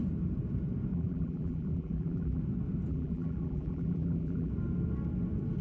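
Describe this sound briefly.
Steady low rumble of an Airbus A330's engines and rushing air, heard from inside the economy cabin over the wing on the approach to landing. Faint ticks come through now and then.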